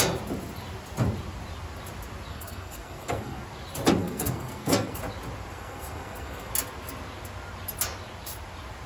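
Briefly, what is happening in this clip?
Sheet-metal floor panel being handled and set into place in an old roadster body, with a few irregular knocks and scrapes against the frame, mostly in the first two-thirds.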